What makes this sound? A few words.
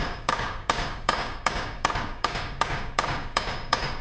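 hammer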